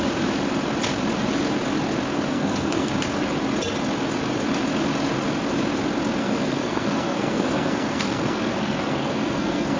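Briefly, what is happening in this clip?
Steady roar of a gas wok burner with oil sizzling as sliced chips deep-fry in a wok.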